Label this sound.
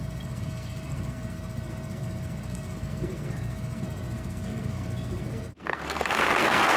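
applause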